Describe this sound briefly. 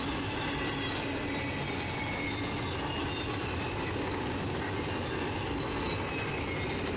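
CSX double-stack container train rolling past: a steady rumble of steel wheels on the rails, with thin high wheel squeal that drifts slightly down in pitch now and then.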